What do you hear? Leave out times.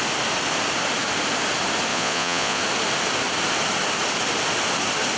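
Steady rush of falling water from the Skradinski buk cascades on the Krka River.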